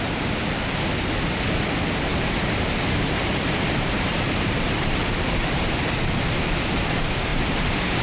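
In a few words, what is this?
ocean waves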